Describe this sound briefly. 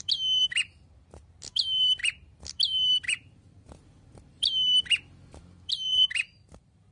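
A caged ashy tailorbird (kept as a 'prenjak') calling over and over in a lively run.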